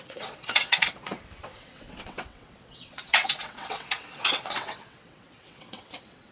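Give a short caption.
Metal utensils clinking and scraping against pots and dishes in irregular clatters, with faint bird chirps now and then in the background.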